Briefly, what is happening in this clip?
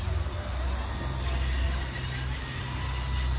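Motorized toy excavator's electric motors whining as it swings its upper body round and lowers the boom and bucket, over a steady low hum; the whine wavers up and down in pitch.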